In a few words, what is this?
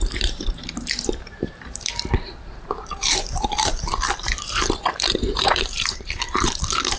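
chewing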